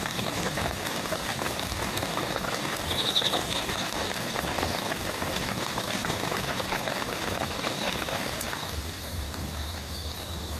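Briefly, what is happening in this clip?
Gopchang jeongol (beef tripe hot pot) bubbling at a rolling boil in a wide pan.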